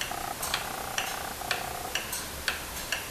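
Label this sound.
wall clock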